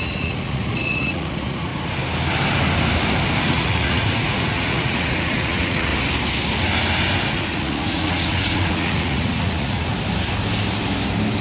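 Street traffic on wet pavement: engines running low, with a steady hiss of tyres on the wet road from about two seconds in. A vehicle's reversing beeper beeps twice at the start.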